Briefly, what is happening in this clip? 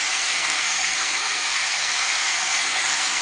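Chopped spinach sizzling in hot oil in a steel pan: a steady hiss that slowly fades.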